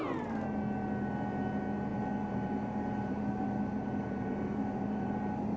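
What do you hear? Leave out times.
A John Deere 9500 combine's engine and machinery running steadily.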